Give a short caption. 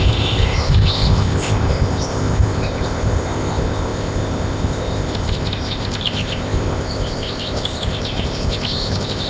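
Several wild birds calling and singing in short chirps and trills, over a low rumble of wind that swells and fades.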